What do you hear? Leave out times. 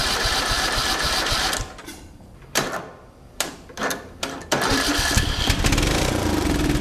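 A riding mower engine is cranked over by its starter, sputters and catches in bursts, and dies.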